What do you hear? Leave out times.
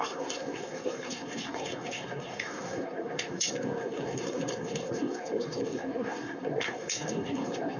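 Wooden rolling pin rolling thin dough on a floured silicone mat: soft rubbing with a few light taps and clicks, over a faint steady hum.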